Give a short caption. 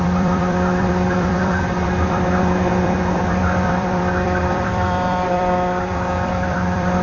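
CNC router spindle running steadily with its bit carving a relief into MDF: a constant motor hum with several held tones over rough cutting noise.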